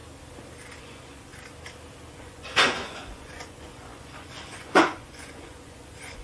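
Scissors cutting through a folded wool blanket: faint snips and ticks, with two loud, sharp clacks about two seconds apart.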